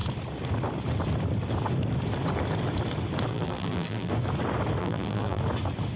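Wind buffeting the microphone over the running noise of a mountain bike on a trail, with many small rattles and clicks.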